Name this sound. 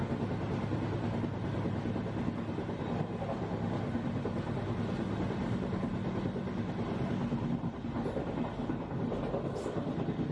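train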